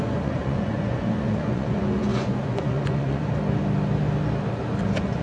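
Domestic cat purring steadily under a stroking hand, with a few faint clicks.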